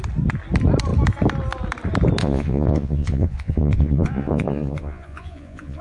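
Footsteps of someone walking across stone paving, heard as many sharp clicks over a low rumble on the microphone, with voices of people nearby.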